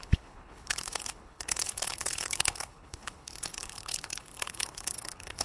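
Knife blade scraping the scales off a common bream (Brasse) in quick, uneven rasping strokes from about half a second in, with a single dull thump just before.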